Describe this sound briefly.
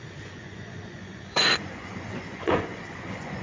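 A knife cutting long green peppers on a wooden cutting board.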